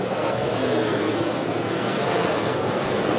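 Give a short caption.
A field of dirt-track Sportsman late-model race cars running at speed, their V8 engines revving up and easing off through the turns so the note keeps rising and falling.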